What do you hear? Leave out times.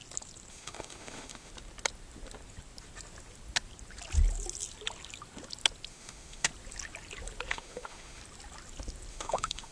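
Canoe being paddled: water trickling and splashing off the paddle, with small knocks and clicks against the hull.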